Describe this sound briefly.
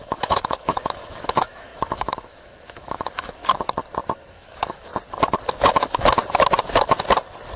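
A police body-worn camera jostling on the officer's chest during a foot chase: rapid, irregular knocks and scraping against the uniform, with running footsteps.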